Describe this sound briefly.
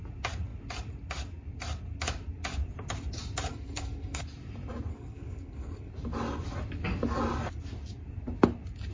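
Kitchen knife chopping garlic on a plastic cutting board: scattered knocks.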